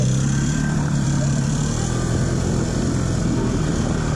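ATV engine running loud at a steady pitch.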